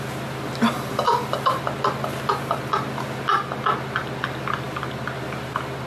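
A quick run of short kissing smacks of the lips against a hand, about four or five a second, starting a little over half a second in and fading out.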